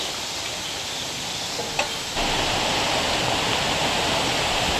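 Steady outdoor background hiss with a faint click about two seconds in; a little later the hiss steps up abruptly, becoming louder and fuller.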